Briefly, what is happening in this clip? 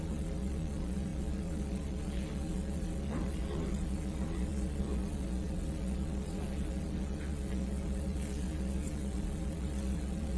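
Steady electrical mains hum with several overtones on top of it, unchanging throughout. A few faint clicks and rustles.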